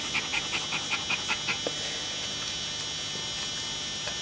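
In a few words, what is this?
dog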